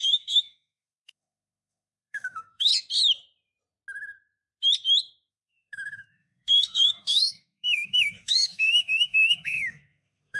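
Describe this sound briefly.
Female oriental magpie-robin calling in its breeding-condition (birahi) call, used to lure a male. The calls come in bursts of rapid chirps and whistled trills mixed with short lower notes, with brief silent gaps between bursts.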